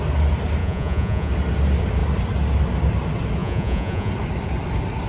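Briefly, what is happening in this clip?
Warmed-up Cummins ISX inline-six diesel engine of a semi tractor idling steadily, a low, even rumble.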